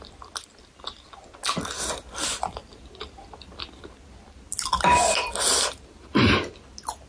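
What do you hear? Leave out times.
Close-miked chewing of a mouthful of rice and vegetable curry, coming in short bursts with pauses.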